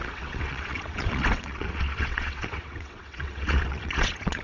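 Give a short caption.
Whitewater rapids rushing and splashing around a kayak, heard up close from the bow. A steady roar carries many sharp splashes and paddle strokes, over a low rumble of water buffeting the boat.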